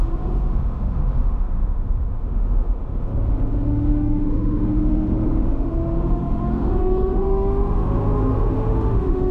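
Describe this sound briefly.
Corvette V8 heard from inside the cabin at track speed, pulling hard with its pitch climbing.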